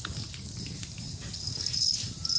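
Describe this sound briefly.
Insects singing a steady high-pitched drone, with scattered faint crackles from a wood fire burning under a bamboo cooking tube.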